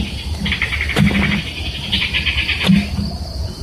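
A long-handled hand tool chopping into the ground in dull thuds, twice, about a second and a half apart. Insects trill through the middle of it.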